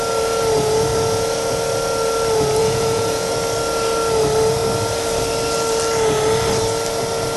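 Electric motor of an Optimum BF20 milling machine running steadily with a whine whose pitch dips slightly and regularly about every one and a half seconds, while the table moves the milled aluminium plate under a dial test indicator. A single small click comes near the end.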